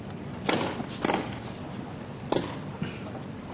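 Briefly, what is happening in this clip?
Tennis rackets striking the ball during a rally: five sharp hits.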